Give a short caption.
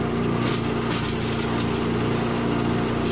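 Tomahawk chipper shredder with its 8 hp Briggs and Stratton engine running steadily while branches are fed through.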